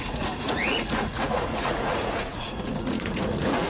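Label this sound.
wash mitt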